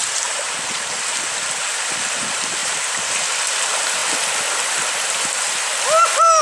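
Shallow stream running steadily over a rocky riffle. About five and a half seconds in, a loud short call close by: two quick notes, then a longer one that slides down in pitch.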